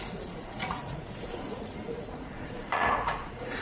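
Milk poured faintly into a steel saucepan of brewing tea, then a single sharp clink of a ceramic mug about three seconds in.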